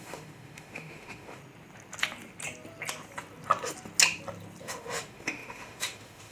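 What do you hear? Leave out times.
Close-miked eating: a man biting and chewing grilled chicken, with irregular sharp mouth smacks and clicks.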